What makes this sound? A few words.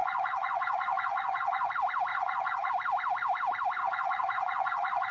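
siren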